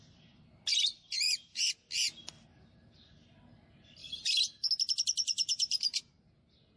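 Lovebirds calling: four loud, shrill calls in quick succession about half a second in, then another call, then a fast chatter of about a dozen short repeated notes lasting just over a second.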